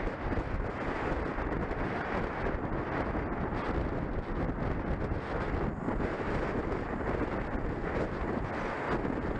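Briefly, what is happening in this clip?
Loud, steady wind buffeting on the microphone of a handlebar-mounted camera on a bicycle riding at speed, with road noise mixed in.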